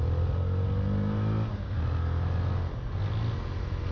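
Motorcycle engines running while riding, with one engine's pitch falling over the first second and a half as the throttle eases off, over a steady low rumble.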